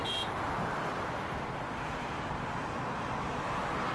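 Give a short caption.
Convair 580's Allison turboprop engines running as the airliner lands, over steady highway traffic noise.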